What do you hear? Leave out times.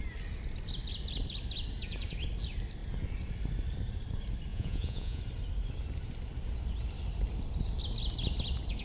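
Campfire crackling, with scattered sharp pops over a low steady rumble.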